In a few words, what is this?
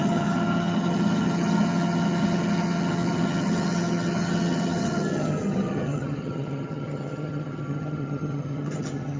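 truck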